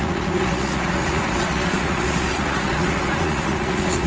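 Bristol MW bus's diesel engine running steadily while the bus cruises along an open road, heard from inside the driver's cab. A steady whine sits over the engine drone.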